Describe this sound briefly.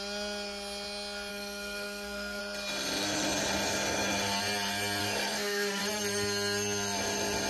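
Snap-on 14.4 V brushless inline die grinder with a 2-inch cutoff wheel.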